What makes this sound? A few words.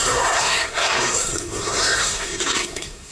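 ladle stirring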